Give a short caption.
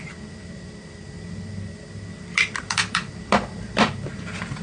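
A scatter of small sharp clicks and taps, like makeup brushes and plastic cases being picked up and set down on a table.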